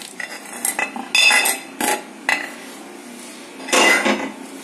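Metal kitchenware clanking and scraping as a spoon scrapes cooked tamarind pulp out of a kadhai into a steel mesh strainer. There are several sharp clanks, the loudest about one and a half seconds in and about four seconds in.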